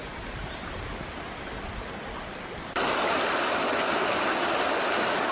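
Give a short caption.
Shallow river water rippling and rushing over stones, a steady wash of flowing water.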